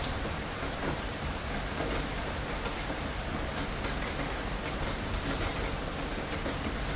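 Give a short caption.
Heavy rain falling steadily, a dense even hiss dotted with many small drop ticks, with a low steady rumble underneath.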